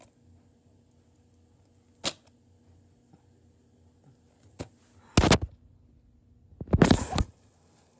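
Handling noise from a plastic DVD case and the phone filming it: a few sharp taps, then two louder scuffing bursts in the second half.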